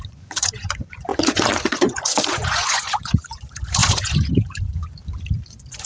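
Water sloshing and splashing around a small wooden outrigger boat in irregular surges, loudest about one and a half to three seconds in, over a low steady rumble.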